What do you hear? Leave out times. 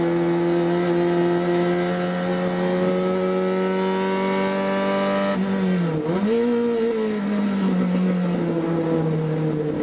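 A TC 850 race car's engine heard from inside the cockpit, running hard with its pitch climbing slowly through long stretches.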